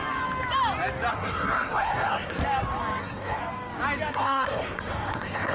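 Overlapping shouts and calls from players and spectators across a soccer field, several voices at once with no clear words, and a few sharp clicks near the end.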